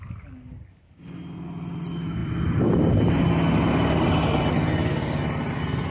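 A motor vehicle's engine running nearby. It comes in about half a second in, grows louder over the next two seconds as a steady hum with a held pitch, then holds and slowly fades.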